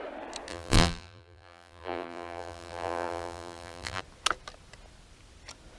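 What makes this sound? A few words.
shotgun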